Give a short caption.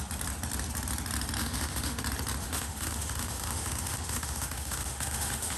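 Big-block Chevy V8 in a Fox-body Mustang drag car running loud just after start-up, idling and pulling the car along slowly at low throttle.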